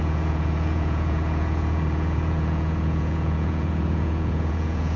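A two-seat light aircraft's piston engine and propeller running at a steady, loud drone during the takeoff roll, heard from inside the cockpit.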